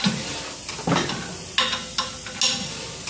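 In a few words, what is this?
metal nuts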